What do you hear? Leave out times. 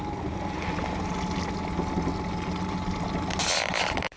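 A small boat's outboard motor running steadily while trolling, with the wash of water along the hull and scattered small clicks.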